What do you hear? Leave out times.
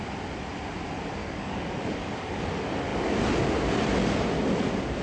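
Tokyo Metro 8000 series subway train running at speed through a tunnel, heard from inside the car.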